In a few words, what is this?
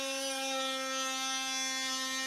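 oscillating multi-tool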